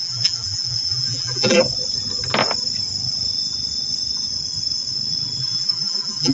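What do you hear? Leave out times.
Steady high-pitched chirring of night insects.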